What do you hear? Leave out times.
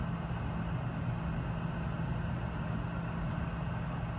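Steady cabin noise inside a Boeing 717-200: an even rush of air with a constant low hum, no change in level.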